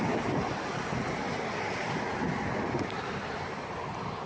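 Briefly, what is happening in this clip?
Electric mountain board with a 36 V 650 W brushed DC motor riding on asphalt.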